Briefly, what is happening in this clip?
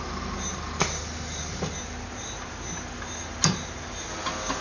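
Riveting press setting rivets into a metal louvre blade strip.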